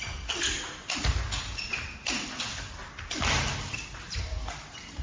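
Table tennis rally: the celluloid ball being struck by the bats and bouncing on the table in sharp knocks about once a second, in a long exchange played from well back.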